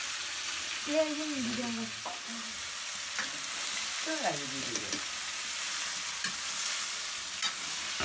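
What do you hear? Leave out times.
Food sizzling as it fries in a pan, with a utensil stirring and now and then ticking against the pan.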